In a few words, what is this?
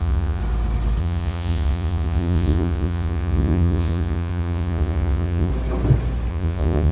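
diesel engine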